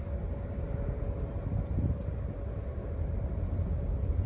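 Low steady rumble with a faint constant hum from the ro-ro ferry Ben-my-Chree's engines as the ship comes slowly into harbour.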